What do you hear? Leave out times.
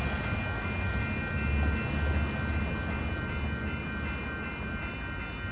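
Wisconsin Southern local freight train rolling slowly away: a steady low rumble with several steady high-pitched tones ringing over it.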